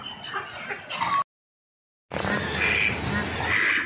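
A flock of ducks quacking on and off. The sound cuts out completely for about a second in the middle, then comes back with a busier run of calls.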